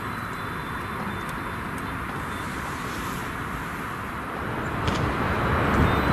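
BLS double-deck electric multiple unit (Stadler KISS, "MUTZ") approaching on the line; its running noise is faint at first and grows steadily louder from about four and a half seconds in.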